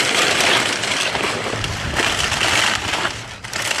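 Dry, dead corn leaves and stalks rustling and crackling as a person pushes through a cornfield row on foot, with a dip near the end before the crackling picks up again.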